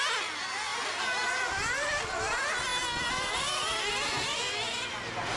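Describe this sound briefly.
Several nitro RC cars' small two-stroke glow engines running at high revs, each one's pitch rising and falling over and over as the cars accelerate and lift off for corners.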